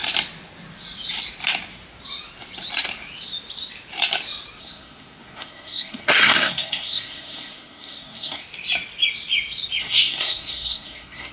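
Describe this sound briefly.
Drumstick pods being chopped on an upright hand blade (vili) fixed to a wooden block: a run of short, sharp cracks and snaps as the tough pods are cut through.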